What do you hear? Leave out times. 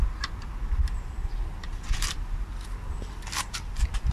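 Scattered clicks and taps of a tennis racket being strung by hand: a portable tension gun and string clamps worked on the strings.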